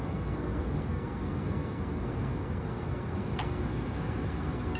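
Steady low rumble of room background noise, like air-handling, with a faint click about three seconds in and a light ringing clink of bar tools near the end.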